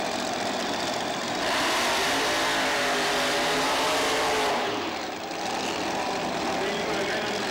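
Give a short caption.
Drag racing engines running at very high volume, overloading the camcorder microphone, with abrupt changes in the sound at several shot cuts.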